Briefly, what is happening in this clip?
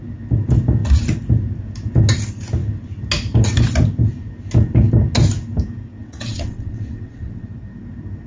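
Wire balloon whisk scraping and clinking against a stainless steel mixing bowl as it stirs thick chocolate brownie batter, in irregular strokes.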